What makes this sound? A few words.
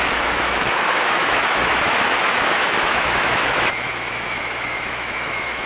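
ambience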